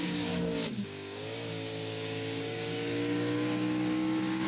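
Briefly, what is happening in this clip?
Sand drag racing truck engines at full throttle, revving hard down the track.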